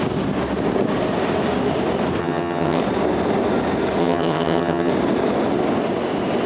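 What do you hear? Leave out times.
Steady rumbling noise of a train running on rails, with a hiss higher up.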